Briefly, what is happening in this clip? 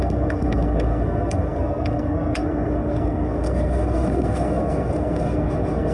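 Steady road noise and engine hum of a moving car.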